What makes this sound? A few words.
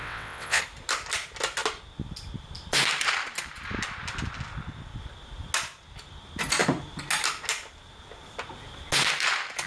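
gunshot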